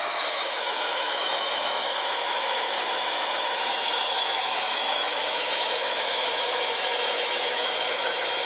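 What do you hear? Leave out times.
1959 KitchenAid KD-12 dishwasher's pump motor running with a steady whir and a low hum. The tub is still empty, so the impeller spins with no water to grab and the wash arm is not turning yet.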